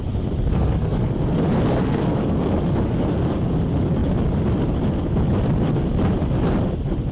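Strong wind blowing across an outdoor camera's microphone: a loud, steady rushing rumble of wind noise.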